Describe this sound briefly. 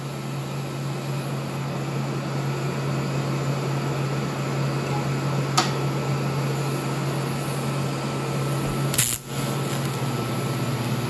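TIG welding steel: a steady electric hum from the welding arc and welder.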